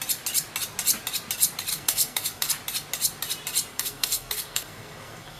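Kitchen knife being honed: quick metal-on-metal scraping strokes of the blade, about five a second, stopping about four and a half seconds in.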